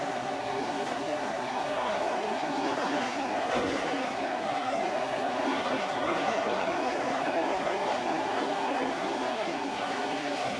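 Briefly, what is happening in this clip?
Odakyu 30000 series EXE Romancecar heard from inside its vestibule deck while running at a steady speed: a continuous rumble of wheels on rail under a steady hum. The onboard shop's refrigerator runs alongside.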